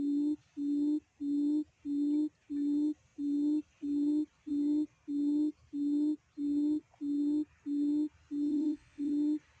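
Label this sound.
quail call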